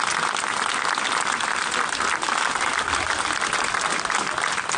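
Crowd applauding: many hands clapping in a dense, steady stream.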